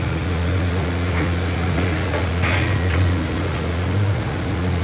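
Steady low hum of garment-factory machinery over a constant background of workroom noise. A few short knocks and taps stand out about two and three seconds in.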